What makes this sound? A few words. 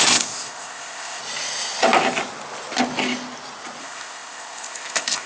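handling noise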